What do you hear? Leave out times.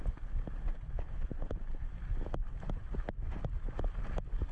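Mountain bike riding on a dirt road, heard through an on-bike action camera: steady wind rumble on the microphone, with frequent clicks and rattles from the bike and tyres on the rough surface.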